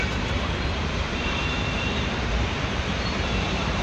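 Traffic-jam noise from idling autorickshaws, cars and buses: a steady low engine rumble. A held vehicle horn cuts off just after the start, and fainter horns sound further off about halfway through.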